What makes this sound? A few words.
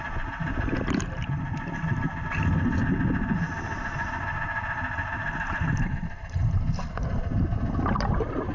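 underwater water noise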